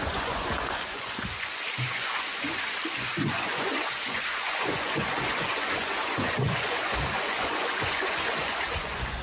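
Shallow mountain creek running over rocks, a steady rushing babble, with a few soft low thumps scattered through it.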